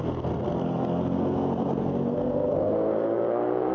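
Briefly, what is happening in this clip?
Ducati V-twin sportbike engine at full track pace, its revs rising and falling repeatedly through the corners.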